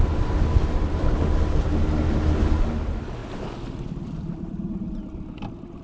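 Small skiff's outboard motor running with the boat on plane, with wind and rushing water. About two and a half seconds in, the engine is throttled back and the noise drops to a quieter steady running as the boat comes off plane.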